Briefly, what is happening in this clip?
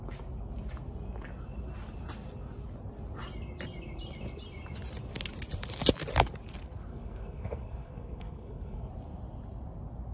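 A songbird singing outside, repeated runs of short high chirps, over steady low background noise.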